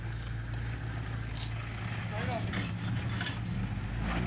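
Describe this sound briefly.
Jeep engine idling steadily while the Jeep sits on rocks.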